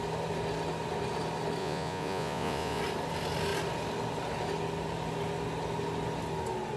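Large floor-standing drill press running with a steady motor hum as its bit bores a hole in plywood. Near the end the pitch starts to drop as the machine winds down.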